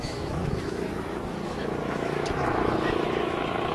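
Steady outdoor background with a low engine-like rumble and a faint hum, even throughout.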